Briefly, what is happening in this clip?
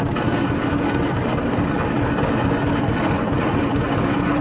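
Tractor engine running steadily while driving.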